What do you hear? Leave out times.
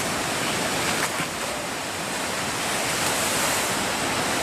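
Heavy surf: waves breaking and churning steadily in rough sea, with wind on the microphone.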